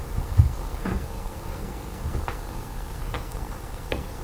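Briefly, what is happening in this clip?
Trading cards handled over a table.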